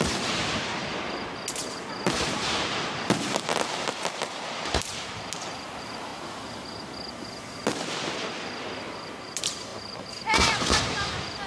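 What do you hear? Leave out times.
Aerial fireworks launching and bursting.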